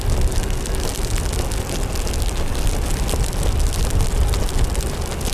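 Wind on the microphone while riding an electric unicycle through rain: a steady low rumble with an even hiss, peppered with many sharp ticks of raindrops and wet spray.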